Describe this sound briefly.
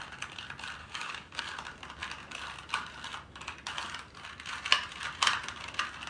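2x2 Rubik's cube being turned by hand.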